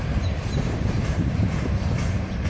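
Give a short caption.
Intermodal freight train of trailers and containers on flatcars rolling past, a steady low rumble of wheels on rail.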